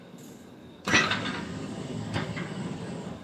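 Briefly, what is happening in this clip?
Stainless Viking microwave drawer being loaded and closed.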